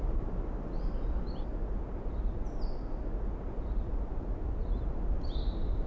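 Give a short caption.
Open-air ambience: a steady low rumble with small birds chirping.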